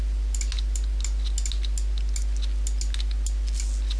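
Computer mouse and keyboard clicking as the GIMP heal tool is worked with Ctrl-click then click: a run of sharp, irregular clicks, about three to four a second, over a steady low hum.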